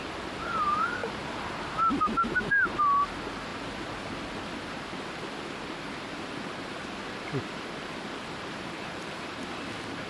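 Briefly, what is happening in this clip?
Steady rushing of a stream.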